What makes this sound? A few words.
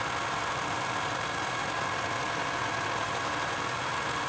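lathe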